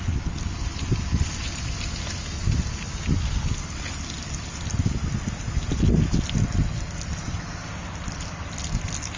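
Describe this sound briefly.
Garden hose spraying water onto a horse's coat, with steady splashing and trickling. Irregular low thumps run under the water sound.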